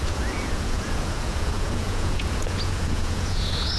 quarry, Marušići, Croatia - void voices - stony chambers of exploitation - poems